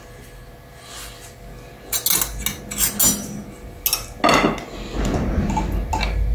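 A spoon clinking and clattering against tableware: a run of sharp clinks about one and a half seconds in and a second run about a second later, followed by low handling rumble.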